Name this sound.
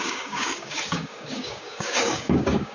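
wallpaper spatula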